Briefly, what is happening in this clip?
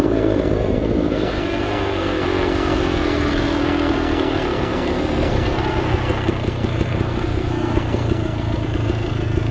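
Beta X-Trainer two-stroke dirt bike engine running as it is ridden along a trail, its note rising and falling with the throttle.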